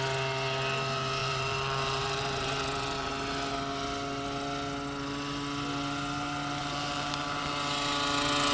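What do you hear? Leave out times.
Large radio-controlled scale model Bell 47G helicopter in flight: a steady engine-and-rotor drone with a pitched whine.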